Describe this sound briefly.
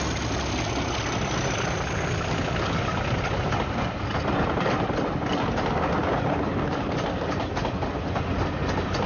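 BR Class 37 diesel locomotive (English Electric 12-cylinder engine) passing at the head of a passenger train. Its engine drone builds as it approaches.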